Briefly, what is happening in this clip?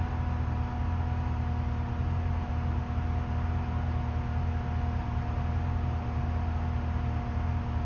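Off-road vehicle's engine idling steadily, a constant low drone heard from inside its open, stripped-out cab.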